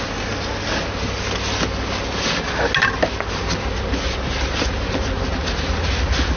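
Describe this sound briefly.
Honey bees buzzing faintly around the hive while gloved hands handle the hive's strap and lid.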